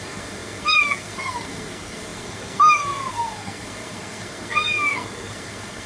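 Domestic cat meowing three times, about two seconds apart; the middle meow is the loudest and longest, sliding down in pitch.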